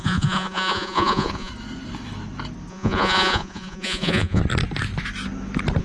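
Scraping and a series of sharp knocks as the opened ICOM IC-2200T radio's metal chassis with its finned heatsink is handled and turned around on a plastic cutting mat. The loudest scrape comes past the middle, followed by several quick knocks.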